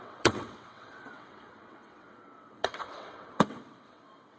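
Aerial firework shells bursting overhead. There is a sharp bang about half a second in, a quick cluster of cracks just under three seconds in, and another loud bang soon after, each trailing off briefly.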